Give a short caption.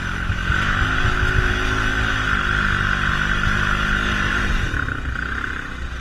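ATV engine running under way over snow, its pitch rising and falling with the throttle.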